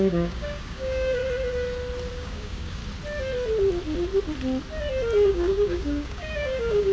Saxophone player, The Hague
Saxophone player, Lange Vijverberg, The Hague, with traffic, pedestrians, and the Hogvijver fountain in the background. A little windy unfortunately. Binaural recording.